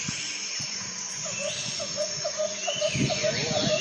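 Birds chirping: a quick run of short repeated calls from about one and a half seconds in, with higher gliding chirps above, over a faint steady background.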